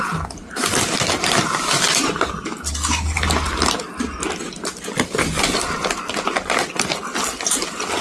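Foil chip bag crinkling as it is handled, mixed with the crunch of Takis Chippz BBQ Blast potato chips being chewed; many small crackles.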